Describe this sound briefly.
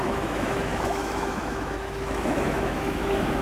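Sea waves breaking and washing on a pebble beach in a steady surf wash, with a faint steady hum underneath.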